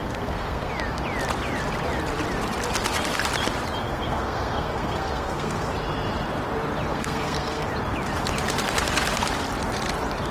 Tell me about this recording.
recording ducks and geese at the lagoon